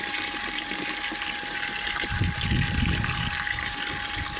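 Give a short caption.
Water gushing from a hose and splashing into a plastic tub as a newly driven Abyssinian well is pumped out for the first time, with a thin steady hum underneath.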